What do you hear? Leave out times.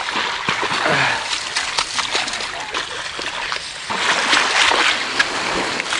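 Water splashing at the shoreline's edge as a small channel catfish is reeled in to the beach, over a steady rushing noise with many small clicks through it.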